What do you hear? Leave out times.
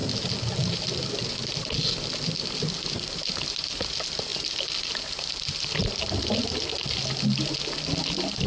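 Scuba diver's breathing heard underwater.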